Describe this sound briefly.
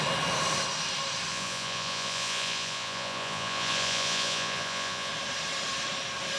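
Airbus A321's twin jet engines running at taxi power.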